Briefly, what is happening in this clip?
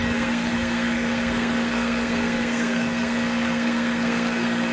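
Steady hum with a constant low tone and hiss, with a few soft low thumps.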